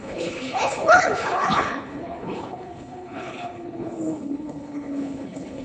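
Young children's voices: a high-pitched exclamation about half a second in, then a long drawn-out vocal sound, with no clear words.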